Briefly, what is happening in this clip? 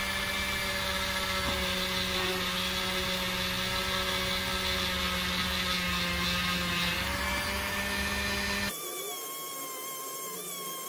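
Dremel rotary tool with a small abrasive wheel, grinding the blue patina off a brass plaque's raised relief down to bare metal.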